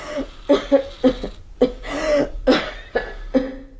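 A person coughing over and over in a string of short, rasping coughs.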